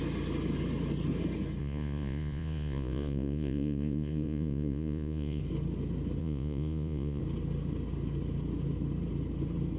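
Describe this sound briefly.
Drain jetter's engine-driven pump running steadily, a constant hum, while the high-pressure jetter hose is fed into the sewer pipe.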